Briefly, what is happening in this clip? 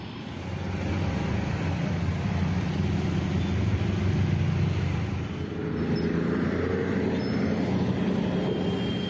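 Road traffic passing close by.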